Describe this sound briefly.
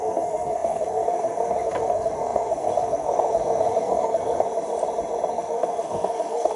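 Radio-controlled model truck running with a steady mechanical rattle.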